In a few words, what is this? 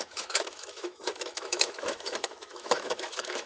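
tapping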